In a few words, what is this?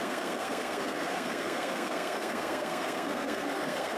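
river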